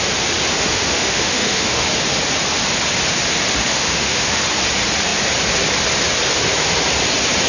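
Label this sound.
stream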